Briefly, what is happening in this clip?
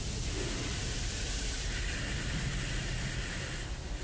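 High-pressure rinse water from an automatic touchless car wash spraying onto the car's windshield and body, heard from inside the cabin: a steady hiss of spray over a low rumble.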